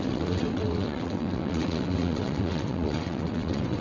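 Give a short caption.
Interior of a moving electric city bus: a steady rumble of road and running noise with small rattles and knocks, and a faint motor whine that slides in pitch as the bus changes speed.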